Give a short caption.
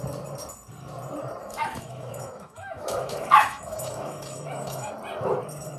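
Two dogs growl in play as they pull against each other on a rope toy, with a few sharp barks.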